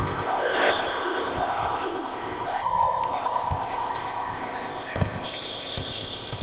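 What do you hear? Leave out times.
Indoor volleyball game: sharp smacks of the ball being spiked, passed and hitting the hard court floor, with players' voices calling and shouting between and during rallies.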